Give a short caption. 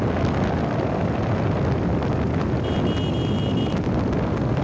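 Wind buffeting the phone's microphone on a moving motorcycle, mixed with the motorcycle's engine and road noise, steady throughout.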